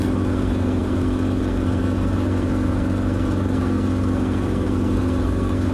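Enstrom helicopter in flight: the steady, even drone of its engine and rotors, heard from the cockpit.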